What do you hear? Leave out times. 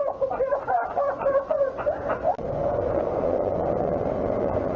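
People's voices reacting to a living-statue prank: startled exclamations and laughter in bursts, over a steady low background rumble.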